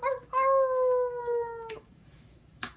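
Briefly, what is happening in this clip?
A child's voice giving one long, drawn-out cry that falls slightly in pitch and cuts off sharply, with a few faint taps on a laptop keyboard.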